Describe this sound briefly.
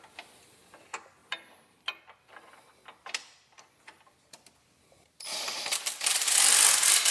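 Light metal clinks of a bolt, flat washer and nut being handled at a tractor loader-mount bracket.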